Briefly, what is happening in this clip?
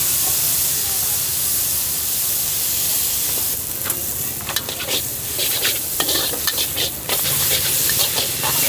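Rice noodles sizzling in a wok as they are stir-fried with a metal ladle.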